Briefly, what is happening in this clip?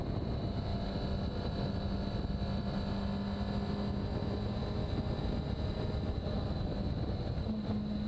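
2017 Suzuki GSX-R1000R's inline-four engine under way on the road, heard from an onboard camera over wind and road noise.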